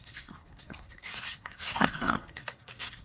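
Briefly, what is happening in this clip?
Long-coat Chihuahua biting and chewing watermelon flesh: a quiet, irregular run of small wet crunches.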